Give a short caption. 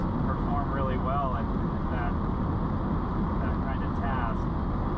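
A 1988 Mercedes 560SL's V8 cruising steadily on the open road, engine rumble mixed with tyre and wind noise at an even level, with short high chirps scattered over it.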